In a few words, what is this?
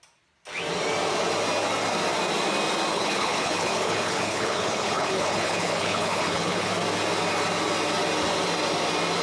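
vacuum cleaner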